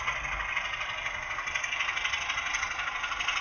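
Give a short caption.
Recorded Class 26 diesel engine sound (Sulzer six-cylinder) played through the small speaker of a model locomotive's DCC sound decoder as the model runs under power.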